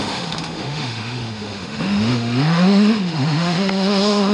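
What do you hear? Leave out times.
Rally car engine revving hard under load, its pitch rising and falling again and again as the car accelerates and lifts through the stage.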